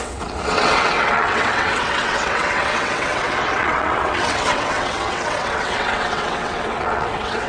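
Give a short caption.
An aerosol can of expanding foam filler hisses through its straw nozzle in three long sprays, with a click in each short break. The last spray is weaker and fades as the can runs empty.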